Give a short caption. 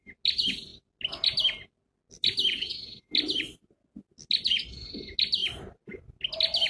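Scarlet-backed flowerpecker calling as a decoy bird.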